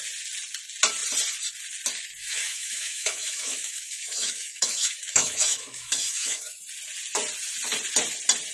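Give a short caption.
Garlic fried rice with leftover adobo and egg sizzling in a wok-style pan while a slotted spatula stirs and tosses it. A steady frying hiss runs under frequent, irregular clicks and scrapes of the spatula against the pan.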